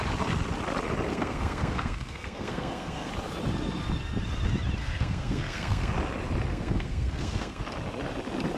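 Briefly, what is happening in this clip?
Mountain bike descending a dirt singletrack: wind buffeting the microphone over steady tyre rumble and the bike's rattling.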